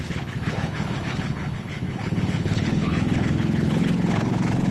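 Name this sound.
vehicle engine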